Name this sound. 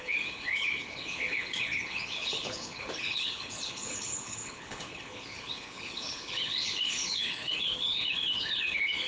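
bird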